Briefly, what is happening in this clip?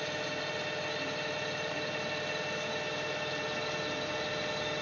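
Vertical milling machine running steadily, its spindle cutting an injector bore into a boss on a cast aluminium intake manifold.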